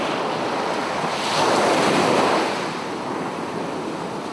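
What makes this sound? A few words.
ocean waves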